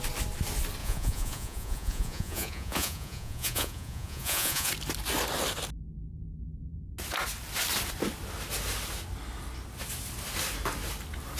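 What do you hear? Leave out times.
Rustling and handling noises, like clothes and clutter being moved about, broken by scattered clicks and knocks.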